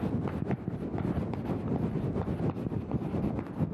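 Chalk writing on a blackboard: a quick, irregular run of taps and scratches as a word is written out by hand.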